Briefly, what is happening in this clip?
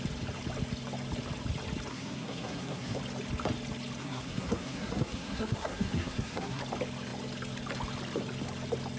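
Bow-mounted electric trolling motor humming steadily.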